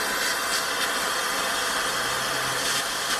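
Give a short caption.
A steady machine noise: a motor running with an even, unbroken hiss, holding the same level throughout.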